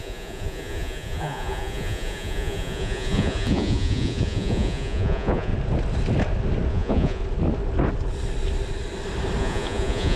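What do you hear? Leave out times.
Wind buffeting the microphone of a camera riding on a gravel bike moving along a concrete road, over tyre noise with a steady hum.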